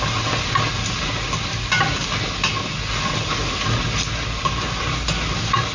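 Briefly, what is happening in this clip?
Sliced onions sizzling in a hot, dry stainless steel pot with no oil. A wooden spoon stirs them, scraping against the pot, with frequent sharp ticks and crackles over a steady hiss.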